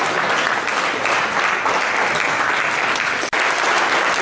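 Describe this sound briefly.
Audience applauding.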